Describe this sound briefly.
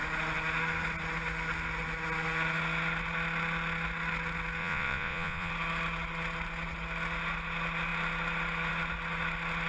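Vehicle engine running hard.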